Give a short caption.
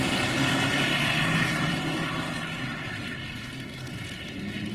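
A small hatchback rally car's engine revving hard and falling back again and again as it is driven around a wet tarmac course, over the hiss of spray from its tyres.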